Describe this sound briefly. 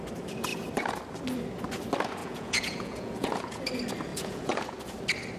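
Tennis rally on a hard court.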